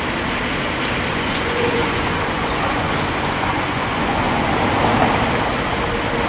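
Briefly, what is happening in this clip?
Steady background noise of a railway station yard, with faint, short high chirps of small birds scattered throughout.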